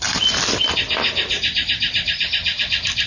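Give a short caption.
A bird singing: short high chirps.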